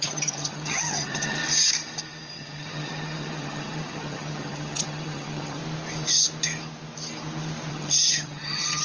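Graphite pencil strokes on drawing paper: a few short scratchy strokes, the longest near the end, over a steady low hum.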